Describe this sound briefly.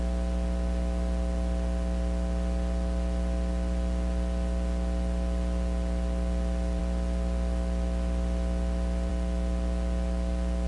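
Steady, faint electrical hum at mains frequency with its overtones, unchanging throughout.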